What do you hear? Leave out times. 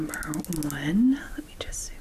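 Long acrylic nails handling and tapping a small plastic pump bottle and items in a fabric cosmetics pouch: soft rustling and scattered clicks.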